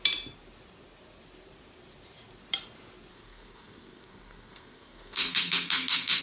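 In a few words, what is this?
paintbrush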